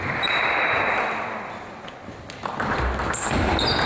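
Table tennis ball clicking and pinging off the bats and the table, a few hits at first and a quicker run of them near the end as a rally starts. In the first two seconds a wash of noise fades away.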